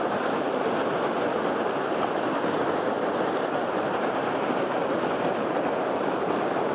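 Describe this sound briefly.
Steady rushing of a spring creek pouring over a small waterfall.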